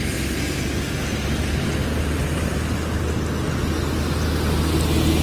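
A steady low engine drone with several even tones, strengthening about two seconds in and growing slightly louder toward the end.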